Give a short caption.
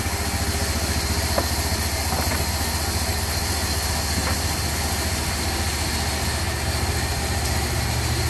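Diesel engine driving a band sawmill, running steadily with a low drone.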